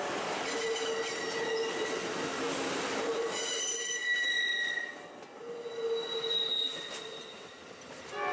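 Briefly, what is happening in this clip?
A passenger train's cars rolling past close by.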